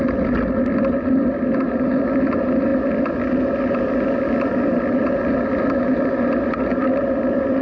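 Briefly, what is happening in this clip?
Steady, even rushing noise picked up by a camera on a moving bicycle: wind and road noise while riding at around 20 km/h, with a constant hum-like drone underneath.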